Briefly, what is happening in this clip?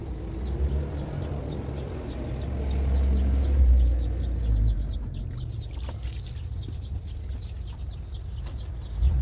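A low, uneven rumble like passing road traffic, with water from a garden hose running and splashing onto the ground and birds chirping.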